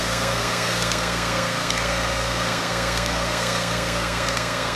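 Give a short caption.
Steady low mechanical hum of the room's background, with a few faint clicks.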